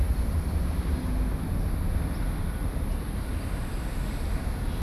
接天宮, 頭城鎮外澳里 - In the temple
In the temple, Very hot weather, Traffic Sound